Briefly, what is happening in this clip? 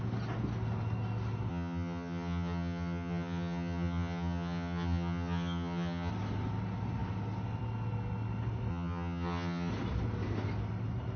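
Tracked hydraulic excavator's diesel engine running steadily with a low, even drone while it demolishes a building, with crunching and scraping of rubble several times.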